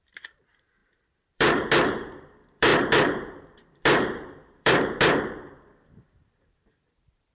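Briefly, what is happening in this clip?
Pistol shots fired in quick pairs, about thirty in all, in four strings separated by short pauses, each shot echoing in an indoor range.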